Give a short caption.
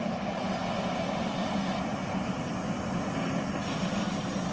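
Jet engine running.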